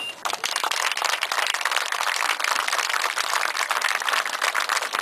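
Audience applauding: many people clapping together, starting about half a second in.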